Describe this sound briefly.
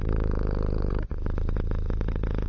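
Cat purring steadily and close up.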